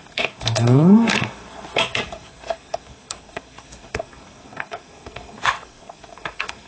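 Clear plastic timing-belt cover of a Haynes V8 model engine kit being pressed into place by hand: a run of irregular light plastic clicks and taps, the sharpest about five and a half seconds in. A short hum of voice about a second in.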